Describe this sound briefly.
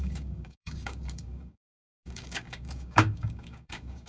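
Trading cards being handled and flipped near the microphone: rustling of card stock with sharp little clicks, in several short stretches that start and stop abruptly.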